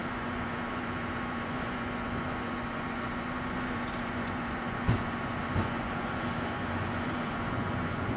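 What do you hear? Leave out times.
Tobu 6050 series electric train pulling in alongside the platform.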